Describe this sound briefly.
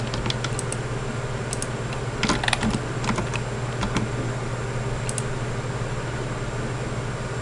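Scattered, irregular computer keyboard key presses and mouse clicks, over a steady low hum.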